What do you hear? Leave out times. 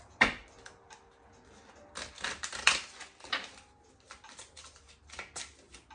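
A deck of tarot cards being shuffled and handled on a tabletop: irregular flicks, slaps and taps of card against card and table.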